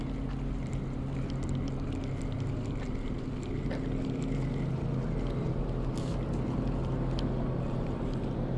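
Steady low drone of a boat motor running on the water, with wind noise on the microphone.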